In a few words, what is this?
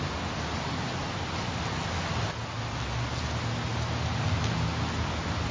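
ocean surf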